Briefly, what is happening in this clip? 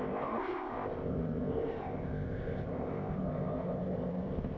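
Several sport motorcycle engines running at speed with heavy wind rush, their pitch climbing and falling as riders rev and shift.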